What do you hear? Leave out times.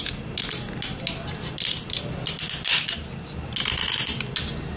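Sharp clicks and snaps of the toy's jointed plastic parts being folded, turned and locked into place by hand as the alien figure of a Bandai Chogokin combining robo is transformed.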